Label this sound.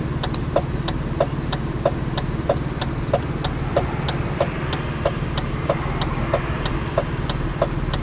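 turn signal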